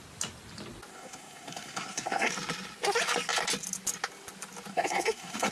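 Hand screwdriver turning screws into the drill's metal gearbox housing during reassembly: the screws squeak as they bind in their holes, and the blade scrapes and clicks in the screw heads. The scraping clusters between three and four seconds in, with short squeaks around five seconds.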